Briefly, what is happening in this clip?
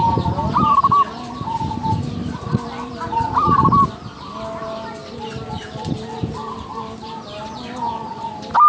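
Zebra dove (perkutut) singing.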